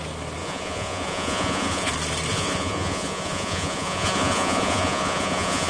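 Nissan Patrol 4WD engine running as it crawls along a muddy track, a steady low hum that grows slightly louder a second or two in as the vehicle nears, under a steady rushing background noise.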